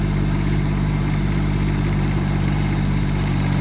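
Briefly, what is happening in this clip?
Massey Ferguson GC1710's small three-cylinder diesel engine running steadily while it drives the backhoe hydraulics digging out a tree stump.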